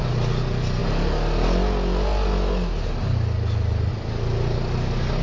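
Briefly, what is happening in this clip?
Off-road side-by-side's engine running under load while driving, its pitch rising and falling several times as the throttle is worked.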